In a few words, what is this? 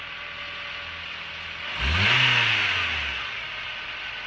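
car engine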